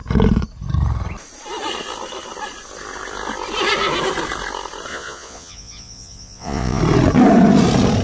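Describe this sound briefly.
A series of different animal calls one after another.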